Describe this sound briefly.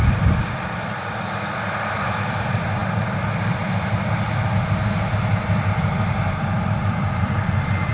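John Deere X9 1100 combine harvesting with its HD40X draper header: the steady low drone of its diesel engine and threshing machinery.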